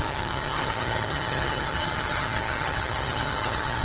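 Homemade feed-mixing machine running steadily as it stirs dry duck-feed mash: a low, even hum with a faint steady whine.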